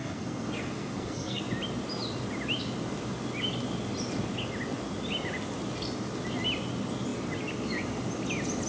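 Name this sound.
birds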